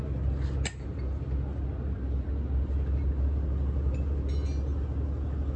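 Steady low mechanical hum of workshop background, with a sharp metal clink at the start and another about a second in, and a brief scraping rustle about four and a half seconds in.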